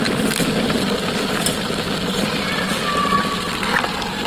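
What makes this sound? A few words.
electric kettle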